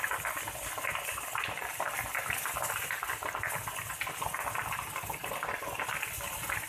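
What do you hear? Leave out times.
Fish simmering in water in a metal pan, a faint steady crackle and popping of bubbles.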